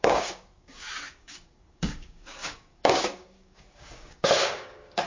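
Wide steel drywall taping knife scraping joint compound in about six separate strokes, each a sharp rasp that fades out, as the mud over a drywall patch is thinned out and smoothed.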